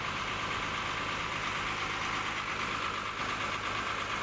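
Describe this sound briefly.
A bus's rear-mounted diesel engine idling steadily with its engine bay open.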